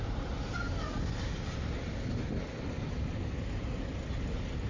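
Steady low rumble of idling diesel semi-truck engines, with a brief faint squeal about a second in.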